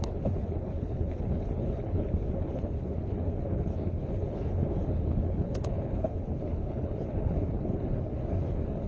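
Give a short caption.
Steady rumble and wind noise on the microphone of a camera riding along on a mountain bike over stone paving, with a few sharp clicks and rattles.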